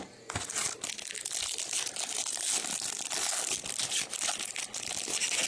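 Foil wrapper of a trading-card pack crinkling and tearing as it is opened by hand, a dense run of crackles starting about half a second in.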